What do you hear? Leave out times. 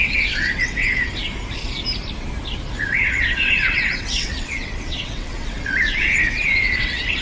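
Many small birds chirping and singing at once in a dense, continuous chorus of short, quick, overlapping notes.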